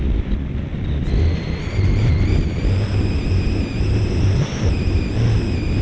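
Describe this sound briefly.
Model airplane in flight heard from its onboard camera: heavy wind buffeting on the microphone over the high, slightly wavering whine of its motor and propeller.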